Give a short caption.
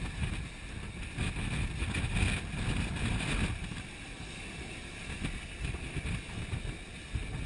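Gale-force wind buffeting the microphone over the rush of water and breaking spray along the hull of a Sun Odyssey 349 sailing yacht driving through 3–4 m seas. The noise swells and eases as gusts and waves pass.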